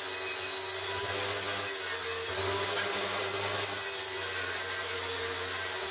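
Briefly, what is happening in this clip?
A few short rubbing and scraping sounds.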